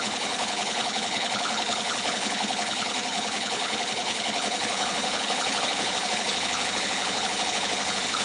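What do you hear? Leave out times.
Chaika-2 sewing machine running continuously at a steady speed, stitching through a strip of heavy material.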